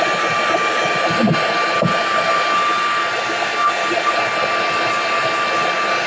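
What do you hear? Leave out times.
Handheld heat gun blowing steadily, drying freshly brushed-on gel medium.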